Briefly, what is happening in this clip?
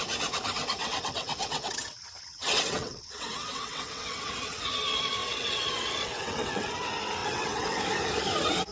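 Redcat Everest Gen7 RC crawler's 27-turn brushed motor running while its tires churn and splash through deep creek water. The sound is broken by several sudden short gaps.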